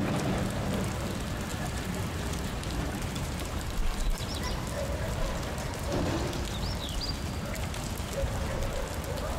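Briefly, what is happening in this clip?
Rainwater dripping and pattering onto surfaces after rain, over a steady low background rumble.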